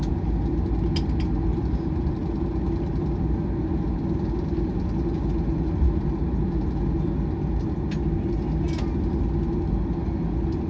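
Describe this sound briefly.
Cabin noise of a Boeing 737-800 taxiing after landing: the steady rumble and hum of its CFM56-7B engines at idle, heard from a window seat over the wing, with a few small clicks and rattles.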